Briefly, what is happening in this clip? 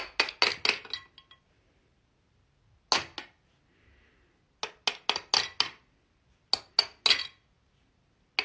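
Fidget toys clicking and clinking in quick bursts.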